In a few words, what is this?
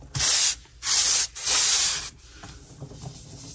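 powder rubbing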